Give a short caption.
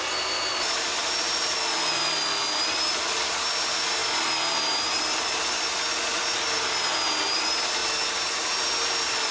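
Vise-mounted angle grinder running a polishing wheel, a steady high motor whine whose pitch dips and recovers over and over as metal parts are pressed against the wheel and polished.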